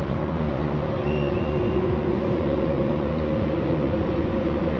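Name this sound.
background noise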